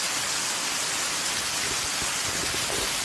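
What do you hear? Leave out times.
A steady, even hiss like rain falling, unchanging throughout.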